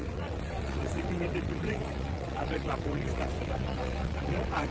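Several people talking over one another in a crowd, with a steady low rumble of outdoor traffic and engines underneath.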